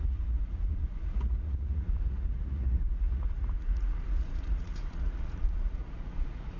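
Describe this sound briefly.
Outdoor location sound in cut-together sections.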